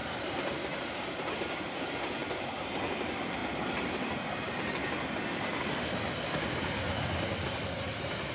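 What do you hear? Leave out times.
Freight train wagons rolling through a level crossing, loud and noisy, with wheels clacking over the rail joints.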